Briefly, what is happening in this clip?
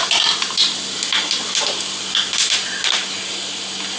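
Hot oil sizzling in an iron kadai.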